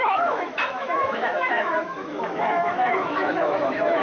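Background chatter: several people talking at once, no words clear.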